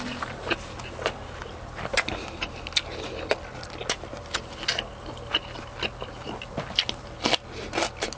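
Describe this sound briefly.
Close-miked chewing and biting of meat and rice, with many sharp wet mouth clicks and smacks.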